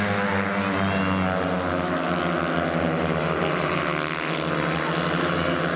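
Several 350cc junior speedway solo motorcycles racing together on a dirt oval, engines running hard with their notes overlapping and pitch shifting as the riders slide through the bend.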